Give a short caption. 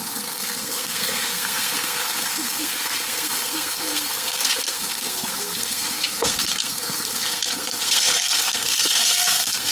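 Small freshwater snails being washed by hand in a metal pot of water: shells rattling and clicking against each other and the pot, with water sloshing and pouring, in a few long bursts and the odd sharp click.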